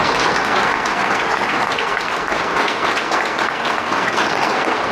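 An audience applauding: many people clapping at once, at a steady level.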